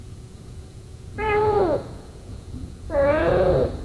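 Long-haired tuxedo cat meowing twice: a short call about one and a half seconds in that drops in pitch at its end, then a longer, wavering call near the end.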